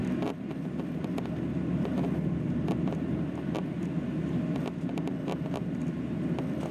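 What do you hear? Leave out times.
Cabin noise of a Boeing 737-700 climbing after takeoff: its CFM56-7B jet engines and the airflow make a loud, steady rumble.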